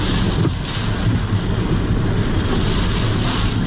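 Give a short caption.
Hurricane wind and heavy rain: a loud, steady rush of driving rain over a low rumble of wind on the microphone.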